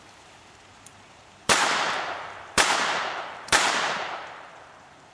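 Three shots from a Beretta Model 21A pocket pistol in .22 Long Rifle, about a second apart, each followed by a fading echo.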